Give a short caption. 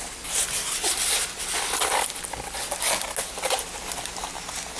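Clear plastic protective film on a rolled fabric diamond-painting canvas crinkling and rustling in short, irregular crackles as hands unroll it and press it flat, with a few sharper ticks along the way.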